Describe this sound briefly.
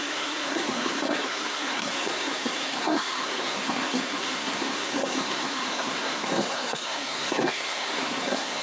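A steady machine hum runs under scattered clicks and knocks as boards, a tape measure and a glue stick are handled on a workbench.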